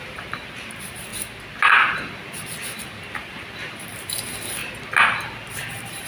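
Two sharp clinks of glassware against the glass seasoning bowl or plate, about three seconds apart, each ringing briefly.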